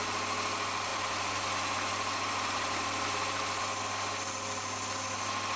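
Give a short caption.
Chinese mini lathe running steadily, its motor and headstock gears giving a loud whine, while a carbide insert tool takes a cut on a mild-steel workpiece.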